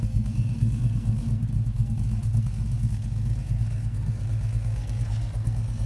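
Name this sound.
car engine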